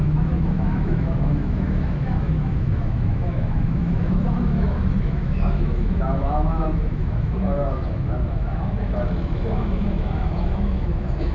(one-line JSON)
{"title": "橋頭區橋南村, Kaohsiung City - Ciaotou Sugar Refinery", "date": "2014-05-16 14:13:00", "description": "Many tourists, Sitting next to the ice cream shop, Birds", "latitude": "22.75", "longitude": "120.32", "altitude": "19", "timezone": "Asia/Taipei"}